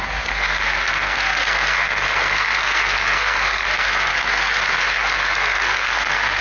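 Audience applauding: dense, even clapping that builds over the first couple of seconds and then holds steady.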